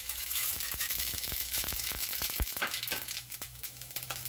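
Tempering spices (mustard seeds, urad dal, fennel seeds and a piece of cinnamon) sizzling and crackling in hot oil in a stainless steel kadai, with many sharp pops throughout and one louder click about two and a half seconds in.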